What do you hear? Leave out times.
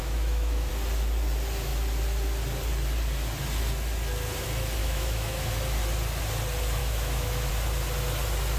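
Taxi boat under way at cruising speed: its engine running steadily under loud rushing water from the wake and wind noise.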